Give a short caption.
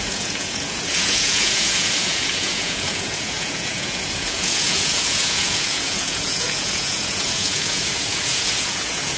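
Damp, squeezed flattened rice dropped by the handful into a pan of hot oil with fried onions and chillies, sizzling.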